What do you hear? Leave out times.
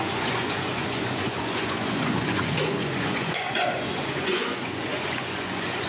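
Water sloshing and splashing in an aluminium basin as raw trumpet conch meat is scrubbed by hand with salt.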